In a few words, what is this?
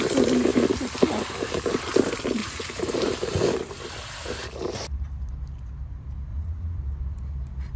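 pouring water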